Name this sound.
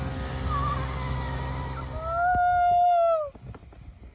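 ATV engine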